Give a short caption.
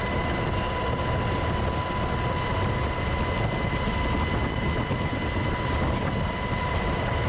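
UH-60 Black Hawk helicopter in flight, heard from inside the cabin at the open door: a loud, steady rush of twin-turboshaft engine and rotor noise with a steady high whine over it.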